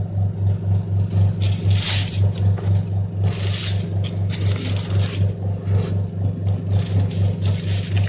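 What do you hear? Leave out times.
Aluminium foil crinkling in short, irregular bursts as hands open a foil packet of baked potato and onion.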